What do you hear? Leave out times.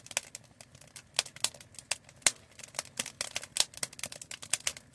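Wood fire crackling and popping in a small tent wood stove.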